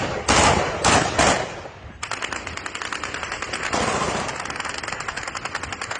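Small-arms gunfire in a street clash: four loud single shots in the first second and a half, then, from about two seconds in, a long stretch of rapid automatic fire.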